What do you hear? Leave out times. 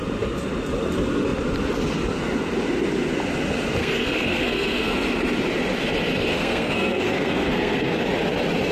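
Passenger coaches of a departing PKP Intercity train rolling past on the rails.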